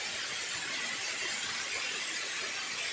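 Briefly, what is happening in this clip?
Steady rushing of river water pouring over a weir drop, even and unbroken.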